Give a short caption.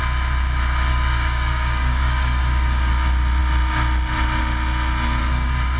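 Radio-controlled helicopter's motors and rotors running steadily, heard from the camera it carries: a constant whine over a deep hum, its pitch wavering a little now and then.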